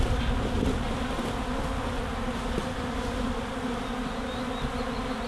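A swarm of honey bees flying around, making a steady, even buzzing hum of many wings.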